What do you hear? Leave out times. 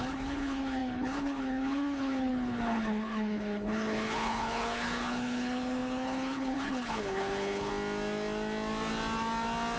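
Race-prepared car's engine heard from inside the cabin, pulling hard on track.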